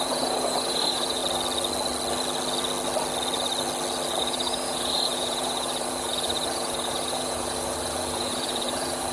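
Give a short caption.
Night-time riverside ambience: a steady chorus of insects chirring high, with frogs calling low beneath.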